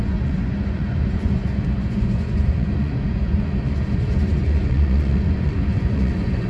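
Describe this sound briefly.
Freight train's tank cars and a boxcar rolling slowly past: a steady low rumble of steel wheels on rail, heard from inside a stopped car.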